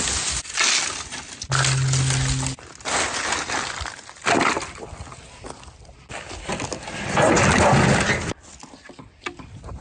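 Dry brush and branches crackling and clattering as they are handled, in several separate bursts, the loudest one lasting about a second near the end. A short, steady low hum cuts in and out about two seconds in.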